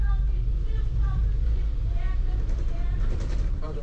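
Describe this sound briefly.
Open-top double-decker bus driving along a road, its engine running under a heavy low rumble of wind on the microphone.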